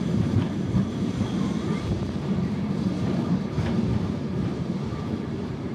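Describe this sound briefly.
Lisbon's Tram 24 electric streetcar running along its rails, heard from on board: a continuous rumble of wheels and running gear with clickety-clack over the rail joints and a thin wheel squeal.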